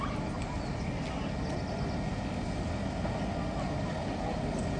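Steady low rumble of locomotives in a railway yard, with faint voices.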